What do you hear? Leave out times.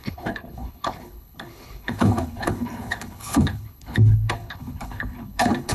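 Pendulum wall clock ticking, with irregular clicks and knocks as its minute hand is turned by hand up to the hour.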